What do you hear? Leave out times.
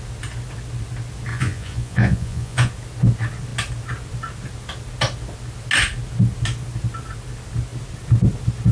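Scattered, irregular clicks and taps of a screwdriver and a plug-in module against the metal chassis of a PRC-77 military backpack radio as a replacement transmitter mixer module is worked into place. A few clicks stand out sharper.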